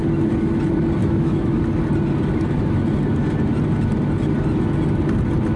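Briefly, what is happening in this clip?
Boeing 737-900ER's CFM56-7B turbofan engines running at taxi power, heard inside the cabin over the wing as a steady drone with a strong low tone.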